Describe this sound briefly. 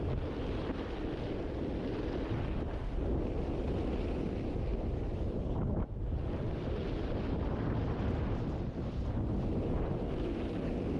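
Wind buffeting a moving camera's microphone during a fast run down a slope, mixed with the rushing hiss and scrape of snowboard edges carving through groomed snow, which swells and fades with each turn.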